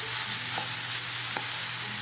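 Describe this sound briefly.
Rice and mixed vegetables frying in a nonstick wok: a steady sizzle, stirred with a wooden spatula, with a few light knocks from the spatula scattered through it.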